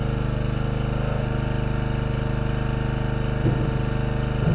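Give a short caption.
Small gasoline engine of a towable hydraulic log splitter running steadily, with a few short knocks as logs are handled and split.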